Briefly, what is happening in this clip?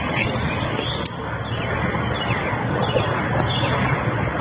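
Birds chirping now and then over a steady background hiss of outdoor air.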